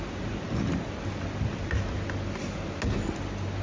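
Steel chain sprocket and hub being handled and set against a sheet-metal plate, giving metal-on-metal clacks: a light tap about one and a half seconds in, then two sharp knocks about a second apart near the end.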